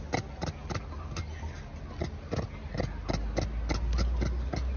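A quick, irregular series of sharp clicks, several a second, over a low rumble that grows louder in the second half.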